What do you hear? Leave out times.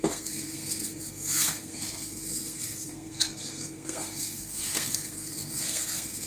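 Hands kneading a soft, buttery dough on a floured worktop: faint, irregular pats and squishes as the dough is pressed and folded.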